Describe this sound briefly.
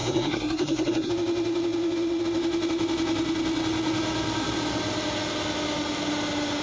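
Siemens Siwamat 7163 iQ washing machine running mid-cycle: a steady machine hum with several whining tones that slowly fall in pitch as the motor changes speed.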